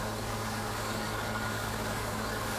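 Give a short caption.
Bizon Z056 combine harvester running while harvesting: its six-cylinder diesel engine gives a steady low hum, mixed with the noise of the working threshing and cutting gear.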